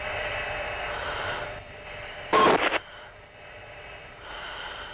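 A fighter pilot's breathing picked up by the oxygen-mask microphone on the cockpit intercom, in slow hissing breaths, with one short loud burst of noise about two and a half seconds in.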